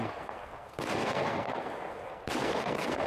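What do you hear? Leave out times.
Xplode Gizmo 9-shot consumer firework battery (cake).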